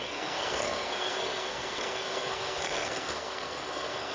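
Electric hand mixer switched on and running steadily, its beaters whisking egg whites and sugar in a stainless steel bowl. The motor's whine rises in pitch as it comes up to speed at the start. The whites are being beaten toward stiff peaks for a meringue.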